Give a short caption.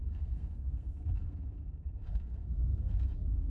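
Low, steady cabin rumble of a Scania Astromega double-decker bus on the move, heard from the front of the upper deck.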